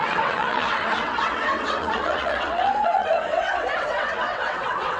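A small group laughing and chuckling together, with short bursts of lighter laughter.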